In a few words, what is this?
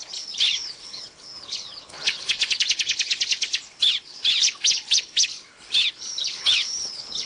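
prinia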